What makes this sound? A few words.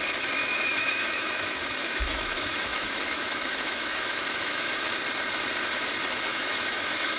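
firework fountain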